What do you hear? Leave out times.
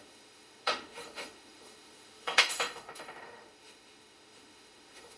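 Steel parts of a homemade texturing tool knocking, clinking and scraping against each other and a steel workbench as they are handled and fitted together.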